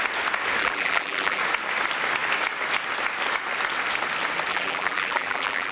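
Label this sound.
applause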